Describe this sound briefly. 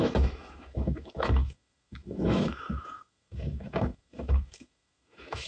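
A cardboard product box handled on a leather desk pad: it scrapes and knocks against the desk as it is moved and turned over.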